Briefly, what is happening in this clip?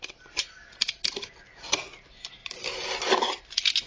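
Utility knife blade slicing and scraping through plastic packing tape on a cardboard parcel, with tape ripping and cardboard flaps being scraped and pulled open in irregular clicks and rasps.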